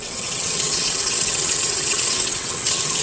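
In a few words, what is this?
water tap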